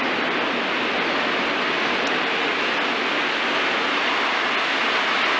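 Metro train approaching through the tunnel toward the platform: a loud, steady rushing noise of the train running on the rails.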